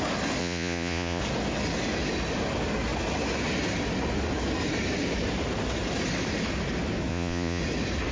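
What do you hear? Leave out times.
Freight train of tank cars rolling past close by: a steady rumble of steel wheels on rail, with clickety-clack over the rail joints and brief faint wheel squeals now and then.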